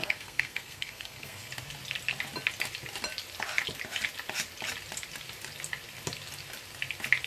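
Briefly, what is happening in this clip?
Tofu frying in hot oil: a steady crackle and spatter of small pops. A few knocks sound over it.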